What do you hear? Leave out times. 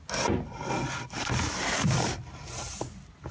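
Irregular scraping and rubbing with several sharp knocks as a husky paws at the floor and the wooden bed base, trying to reach a ball stuck underneath.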